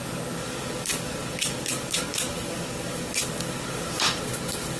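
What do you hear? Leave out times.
Worn sandpaper rasping in quick back-and-forth strokes along the edges of a paper-covered wooden cutout, taking off the excess paper.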